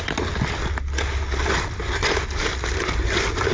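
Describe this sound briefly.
Steel garden fork digging into gravel and broken shoreline rock, a steady crunching and scraping of stones with many small clicks.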